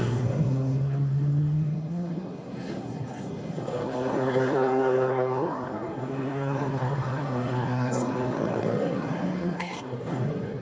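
Road traffic on a busy road, with one motor vehicle's engine passing close by in the middle, its pitch falling as it goes past. A single sharp knock near the end.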